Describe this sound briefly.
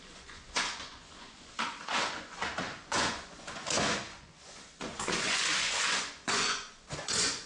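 Clatter and rustle of a cat flap being unpacked: plastic parts and packaging handled and set down on a tiled floor. It comes as irregular knocks and clicks, with a few longer rustles.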